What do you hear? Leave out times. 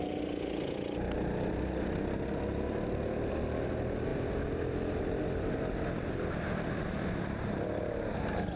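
Rental go-kart engines running hard, recorded on board: the kart's engine note repeatedly rising under acceleration and dropping off into the corners, over a steady rumble of the other karts around it. The sound changes abruptly a few times where it switches from one kart's onboard recording to another.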